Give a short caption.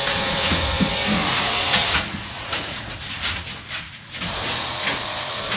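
Electric dog grooming clipper fitted with a #10 blade, running with a steady motor hum.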